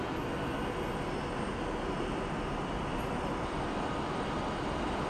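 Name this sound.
diesel locomotive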